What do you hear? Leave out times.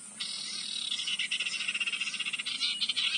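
A recorded bird call played through a phone's speaker as a lure for common ioras.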